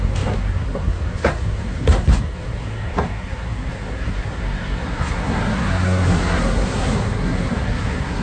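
A few sharp knocks and clatters over a steady low rumble, the loudest two just after two seconds in. A hiss swells from about five seconds in and fades toward the end.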